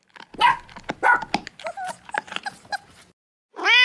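A dog barks twice, sharply, then gives a string of shorter, fainter yips and whines. Near the end a cat begins a meow.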